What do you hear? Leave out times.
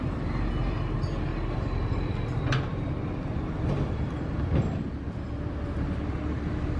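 Diesel engines of a dump truck and a Komatsu PC200 excavator running steadily, with a few sharp knocks.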